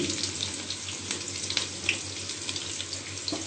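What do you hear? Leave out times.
Sliced red onions sizzling in hot oil in a pot, with a steady hiss and many small irregular crackles.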